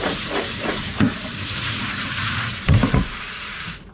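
Kitchen tap water running steadily onto saskatoon berries in a plastic colander, hissing as it splashes over the berries, with a few knocks as the colander is handled and set down in the stainless steel sink. The water stops abruptly about four seconds in as the tap is shut off.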